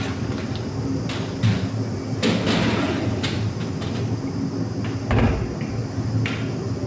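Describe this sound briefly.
Clicks and knocks of cloths being pulled off the wire racks of a small electric cabinet oven.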